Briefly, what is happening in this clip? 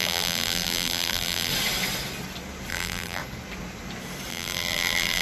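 Water poured from a small metal pot onto the soil at the base of a young tree, over a steady hiss.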